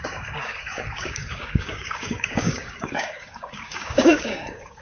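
Shallow creek water trickling and splashing over rocks, with irregular thumps of footsteps on rock and a brief louder sound about four seconds in.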